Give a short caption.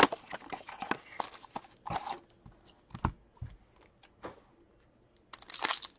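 Hands opening a cardboard blaster box of hockey cards, with scattered crackles, clicks and rustles as the flaps and packs are handled.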